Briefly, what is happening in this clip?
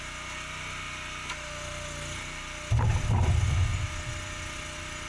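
Honda GX690 V-twin engine on a homemade log splitter running steadily.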